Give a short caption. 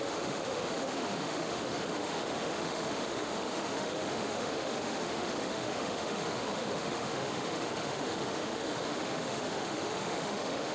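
Glacier meltwater running through a snow-and-ice cave: a steady, even rush of water that never changes.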